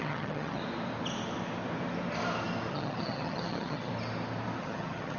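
Badminton rally: a few sharp hits of rackets on the shuttlecock and short squeaks of shoes on the court mat, over a steady low hum in the hall.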